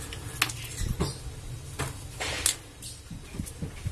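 Chunks of charcoal potting medium knocking and clinking against each other and the clay pot as they are picked out by hand: a scattered series of short, light knocks over a steady low background hum.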